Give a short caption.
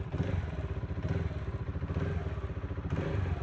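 KTM 690 Duke R's single-cylinder LC4 engine running, with its exhaust baffle fitted. It idles.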